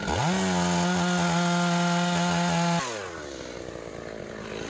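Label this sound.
chainsaw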